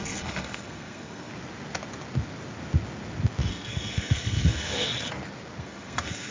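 Computer keyboard being typed on: irregular key taps, bunched together in the middle of the stretch.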